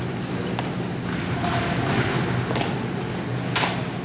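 Drill rifles being spun and caught in an exhibition drill routine: a few sharp clacks scattered through, the loudest near the end, over a steady low hum of the hall.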